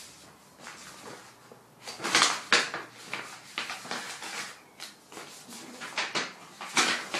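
A paper mailing envelope being handled, rustling and crinkling in several short bursts as stickers are taken out of it.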